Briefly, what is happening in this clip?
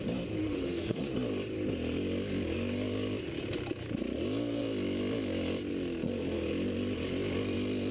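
Dirt bike engine under way, revving up and falling back again and again as the throttle is worked.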